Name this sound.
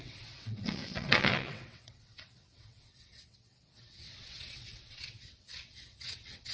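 scissors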